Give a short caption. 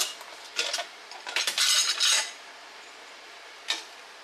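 Kitchen utensils and dishes clinking and clattering as canning tools are handled.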